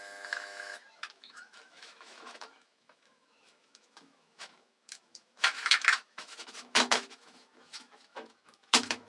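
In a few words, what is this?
air pump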